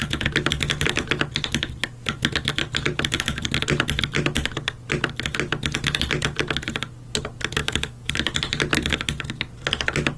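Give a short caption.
Typing on a Space65 custom mechanical keyboard with lubed Tealios V2 linear switches, GMK ABS keycaps and a carbon fibre plate.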